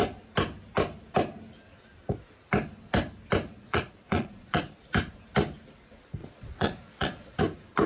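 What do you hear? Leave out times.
Hatchet chopping into a green-wood cup blank.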